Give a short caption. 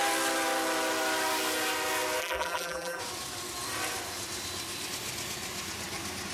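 Diesel freight locomotive's multi-chime air horn sounding the grade-crossing pattern: long, long, short, long. The last blast drops in pitch as the locomotive passes. The engine and the double-stack intermodal cars follow, rumbling and clacking over the rails close by.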